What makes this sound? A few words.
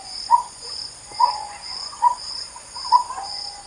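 bird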